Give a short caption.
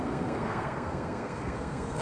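Wind rush and road noise on a moving scooter.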